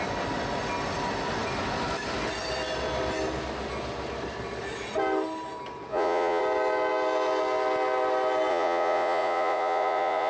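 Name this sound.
freight train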